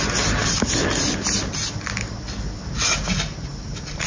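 Paintbrush spreading thick tung oil over an oak-veneered MDF board: faint, soft brushing strokes that thin out about halfway through.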